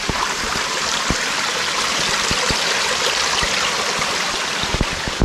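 Water of a small rocky stream running steadily, with a few sharp knocks near the end.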